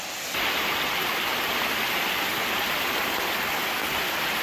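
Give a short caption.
Mountain stream rushing over rocks.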